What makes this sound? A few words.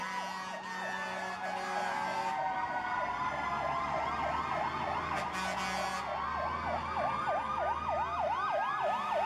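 siren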